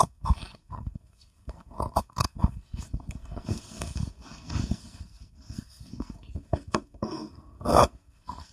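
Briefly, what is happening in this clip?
Scissors snipping through the stitched seam of a thin woven shirt fabric: an irregular run of sharp snips, some in quick bunches, with fabric rustling between the cuts.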